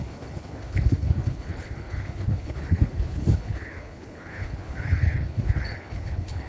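A bird calling repeatedly: a series of about ten short calls spaced under a second apart. Underneath is a gusty low rumble of wind on the microphone.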